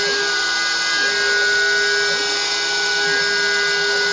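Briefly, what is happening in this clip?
Homemade CNC router cutting a wooden workpiece.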